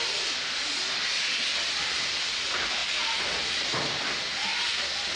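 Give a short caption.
A narrow-gauge steam locomotive at a station, hissing steam steadily in swells that rise and ease.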